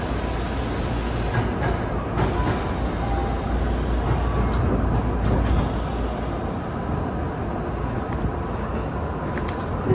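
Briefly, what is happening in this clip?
Tokyu 5000-series electric commuter train standing at a station platform.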